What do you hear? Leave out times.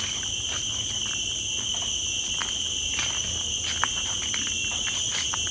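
Steady chorus of forest insects, several shrill high tones holding on together.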